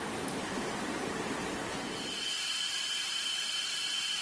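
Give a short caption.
Leaf-spring factory machinery running. First comes a steady machine hum with noise.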